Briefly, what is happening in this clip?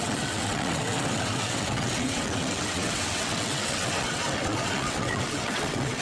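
Vintage electric tram running along the track toward the listener.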